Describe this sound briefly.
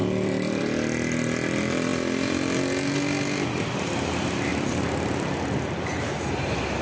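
Street traffic: motor vehicle engines passing and changing pitch as they speed up and slow down.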